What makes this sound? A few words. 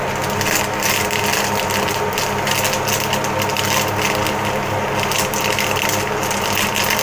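spice packet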